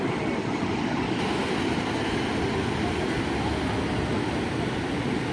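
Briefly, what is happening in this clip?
Steady low rumble of wind buffeting the microphone over rough surf breaking on the beach, with faint distant voices.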